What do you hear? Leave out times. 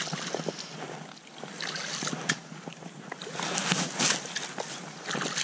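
Water splashing and sloshing in irregular bursts, with scattered sharp clicks and knocks, as a freshly caught pike is handled at the water's edge before it swims off.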